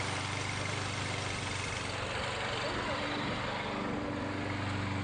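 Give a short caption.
Kohler XT7 single-cylinder engine of a Lawn-Boy Insight self-propelled mower running steadily, with the rear-wheel drive engaged and pulling the mower.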